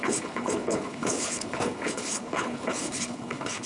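Marker pen writing on a white board: a series of short, faintly squeaky strokes as figures are written out.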